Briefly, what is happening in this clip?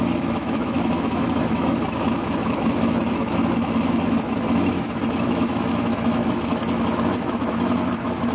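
Turbocharged 1972 Chevy Camaro drag car's engine idling steadily on the starting line.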